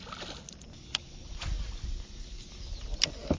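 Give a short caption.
Scattered sharp knocks and clicks from gear being handled in a small fishing boat, over a low rumble, with water sloshing against the hull.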